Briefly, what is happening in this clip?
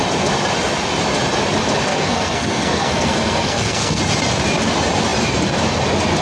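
Passenger coaches of an Indian Railways Rajdhani Express passing close by at speed: a steady, loud noise of wheels running on the rails as the rake streams past.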